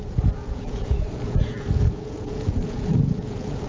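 A steady hum with a handful of short, low, muffled thumps scattered through it.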